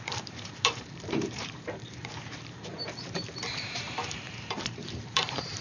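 Mostly near silence, with a few faint clicks and scrapes of a spatula stirring pork belly and vegetables in a wok.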